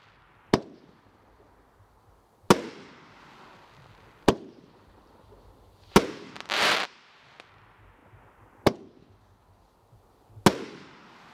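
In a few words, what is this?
firework cake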